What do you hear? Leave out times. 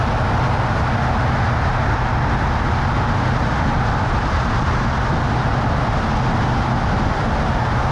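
Steady, loud rush of wind over the jumper's camera microphone in wingsuit flight at speed, even and unbroken throughout.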